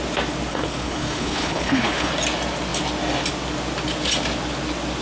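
Light clicks and rustling from handling items in a cardboard subscription box as a folded t-shirt is pulled out, over a low steady hum.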